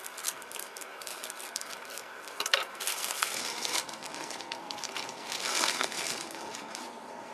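Scissors snipping through a plastic mailer bag, then the thin plastic crinkling and rustling as a package is pulled out of it. There is a sharp crackle about two and a half seconds in and a louder rustle around five and a half seconds in.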